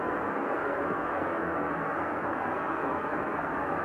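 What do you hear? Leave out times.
Airbus A400M's four TP400 turboprop engines running with a steady drone as the aircraft taxis after landing.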